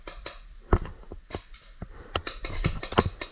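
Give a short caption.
Footsteps through long grass and brush with knocks and rattles of gear being handled.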